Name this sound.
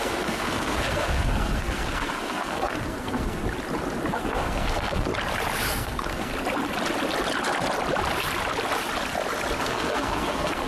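waves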